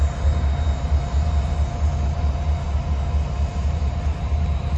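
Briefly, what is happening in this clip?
Union Pacific train rolling past at close range: the trailing diesel locomotives and passenger cars, steel wheels on rail, with a heavy steady rumble.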